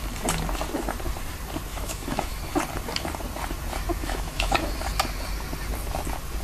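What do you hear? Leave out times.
Newborn puppies suckling at their mother's teats, making faint, scattered small clicks and smacks.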